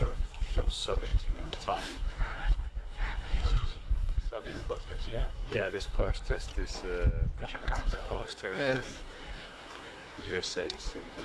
baltijaam market - Ossi's observations in market
conversation with Ossi Kajas about history and trajectory of Baltijaam market